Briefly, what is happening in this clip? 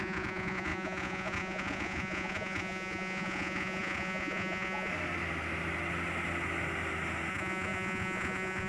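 Caterpillar 325L excavator tipping a bucket of wet river gravel into a steel dump-truck body.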